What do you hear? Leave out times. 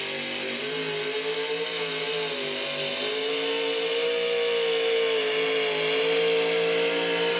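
A pickup truck's engine held at full throttle as it drags a weighted pull sled. It is a loud, steady drone that wavers slightly.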